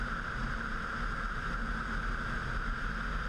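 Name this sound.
wind noise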